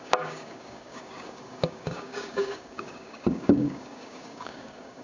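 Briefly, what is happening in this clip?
Wooden boards knocking and rubbing against a wooden workbench as a glued-up back panel with its shelf is handled, flipped over and stood on end: a handful of scattered knocks with some sliding between them.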